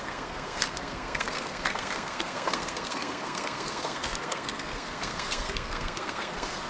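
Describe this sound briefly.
Steady rush of the Big Thompson River's current, with low gusts of wind on the microphone at times.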